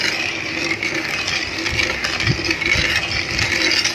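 Sugared water boiling in a wok, bubbling and hissing steadily, while a metal ladle stirs it to dissolve the sugar.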